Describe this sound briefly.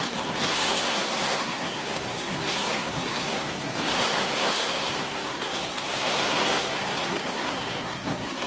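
Heavy rain hitting a car's windshield and roof, heard from inside the car.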